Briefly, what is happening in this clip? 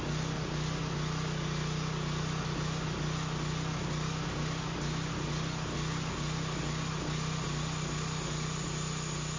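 A homemade bandsaw sawmill's small 8.5 hp engine is cranked in a few short attempts.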